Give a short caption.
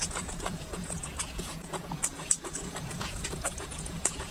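Close-miked chewing of a mouthful of fried chicken: irregular small wet mouth clicks, with chopsticks tapping as food is picked from the plate.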